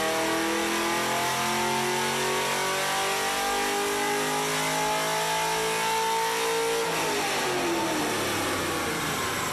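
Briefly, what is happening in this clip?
Camaro SS's cammed 6.2-litre V8 making a wide-open-throttle pull on a chassis dyno.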